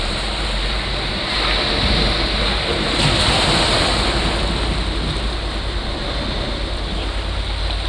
白沙村, Beigan Township - Sound of the waves
Small pier, Sound of the waves